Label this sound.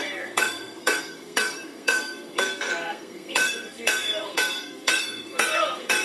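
hammer on anvil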